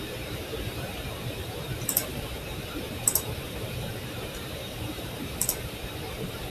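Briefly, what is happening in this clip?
Computer mouse clicking: about seven pairs of quick sharp clicks at irregular intervals, over faint room hiss.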